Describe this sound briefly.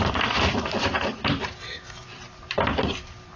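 Playing cards being gathered and squared into a deck on a tabletop.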